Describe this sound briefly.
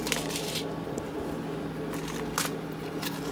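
Dried chile peppers crackling and crinkling as a hand handles them and presses them into the pot of broth.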